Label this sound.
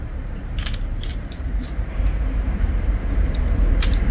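power adapter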